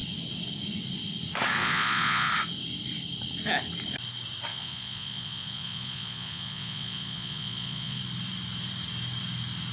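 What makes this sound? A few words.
cricket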